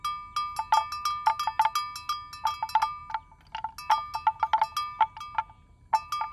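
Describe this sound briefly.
Bells worn by grazing water buffaloes, clanking irregularly as the animals feed and move, in uneven runs with brief lulls.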